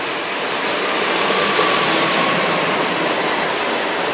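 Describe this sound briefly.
Newag Impuls 36WEa electric multiple unit passing close by on the tracks.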